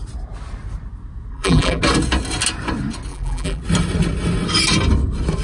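Irregular metal scraping, rubbing and light clicks as a gas furnace's flame sensor rod is worked loose from its bracket among the sheet-metal burner tubes, starting about one and a half seconds in.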